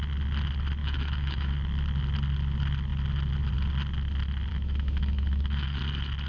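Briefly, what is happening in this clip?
Microlight aircraft's engine and propeller running steadily in flight, heard from inside the cockpit together with rushing air.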